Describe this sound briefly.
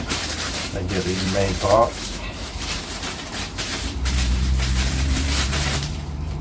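Metal parts of a microscope stand clinking and ringing as the arm and stopper collar are worked on its steel pole.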